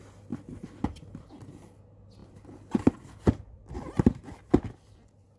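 Hands handling a taped cardboard shipping box: a string of sharp knocks and taps on the cardboard, a few scattered at first, then a cluster of louder ones from about two and a half seconds in.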